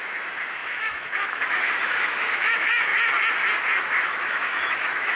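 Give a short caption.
A large flock of ducks quacking and chattering all together.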